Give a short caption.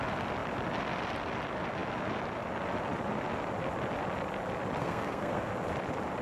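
Steady rush of wind on the microphone from a moving motorcycle, with the engine running steadily underneath.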